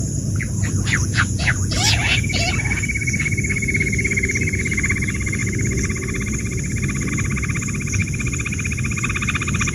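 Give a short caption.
Jungle bush quail calling.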